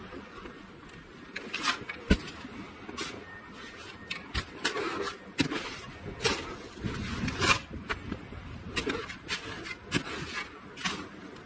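Hand snow shovel cutting into and scraping through packed roof snow: a string of short, irregular crunches and scrapes, about one or two a second.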